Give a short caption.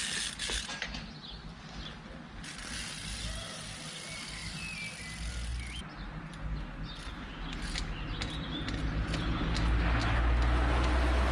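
A motor vehicle passing on the road.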